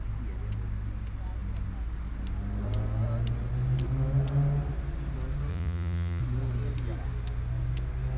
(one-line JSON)
{"title": "榮星公園, Zhongshan District - Old man playing chess", "date": "2014-01-20 15:33:00", "description": "Old man playing chess and Dialogue among the elderly, Traffic Sound, Binaural recordings, Zoom H4n+ Soundman OKM II", "latitude": "25.06", "longitude": "121.54", "timezone": "Asia/Taipei"}